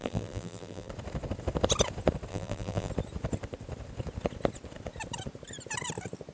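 Dense rustling and knocking from a handheld or body-worn camera moving fast along a dirt path between dry corn stalks, with footsteps and leaves brushing past. A few short, high squeaky sounds come about two seconds in and again near the end.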